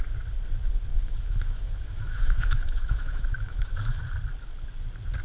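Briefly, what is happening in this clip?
Kayak paddle strokes through calm creek water, with soft recurring splashes and drips as the blades dip and lift, over a steady low rumble on the kayak-mounted camera's microphone.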